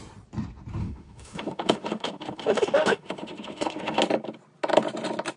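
Phillips screwdriver backing a stiff mounting screw out of a wall light switch's yoke in a metal box: a run of small, irregular clicks and scrapes of metal and plastic.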